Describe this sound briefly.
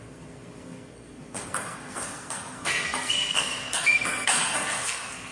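Table tennis rally.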